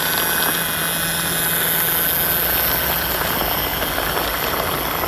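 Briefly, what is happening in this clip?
Battery-powered wooden toy shinkansen train running on plastic track: a small electric motor's high whine with the wheels rolling and lightly clicking over the track joints. It swells as the train passes close and eases again.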